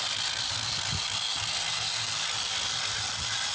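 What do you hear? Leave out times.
A 1:87-scale model train running along the layout's track, a steady hiss and low rumble with small wheel clicks.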